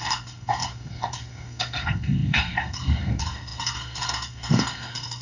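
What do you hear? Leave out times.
Ceiling fan wiring and metal motor housing being handled.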